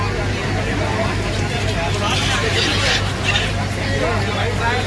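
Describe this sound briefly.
Ferry engine droning steadily with a constant low hum, under the babble of many passengers' voices.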